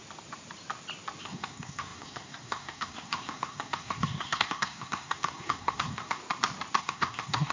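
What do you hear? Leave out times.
Hoofbeats of a gaited sorrel horse moving in a quick, even rhythm of sharp clicks.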